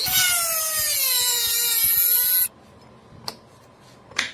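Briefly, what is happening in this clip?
Handheld rotary tool spinning a polishing wheel against small metal parts.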